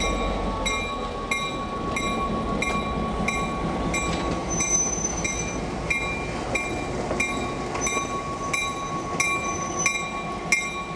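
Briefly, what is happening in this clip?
Diesel locomotive engine running.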